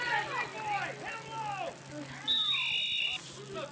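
Spectators shouting and cheering during a play, then a referee's whistle blows once, a short shrill two-toned blast of under a second near the end, ending the play.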